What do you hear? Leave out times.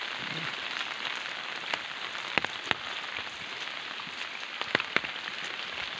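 Steady heavy rain falling, with scattered sharp ticks of drops striking nearby surfaces.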